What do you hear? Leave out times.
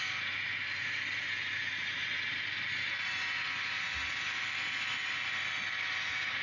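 Kato N scale model container train running on the layout track: the steady mechanical whir of the small locomotive motor and its running gear, slowly growing louder.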